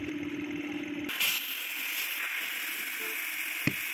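A steady machine hum, which about a second in gives way to a steady hiss of compressed air blowing from an air hose into the gap between a tubeless truck tyre's bead and its steel rim, inflating the tyre to seat the bead. A single sharp click sounds near the end.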